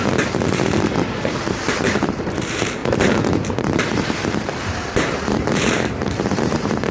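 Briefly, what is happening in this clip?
Fireworks display: aerial shells bursting in a rapid, irregular run of bangs and crackling with no pauses.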